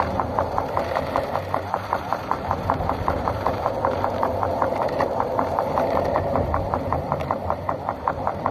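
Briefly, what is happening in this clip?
Vehicle engine running steadily as it drives along a wet road, with a rapid, even pulse.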